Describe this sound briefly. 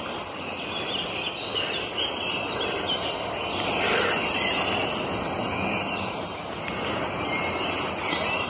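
Birdsong.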